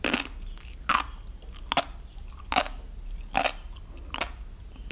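Close-miked crunchy chewing: a crisp crunch of food between the teeth about every 0.8 seconds, seven in all.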